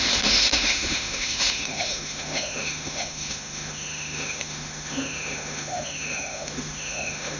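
Steady high-pitched insect drone of forest insects, joined from about two and a half seconds in by a short falling call note repeated roughly once a second. A single sharp click about half a second in.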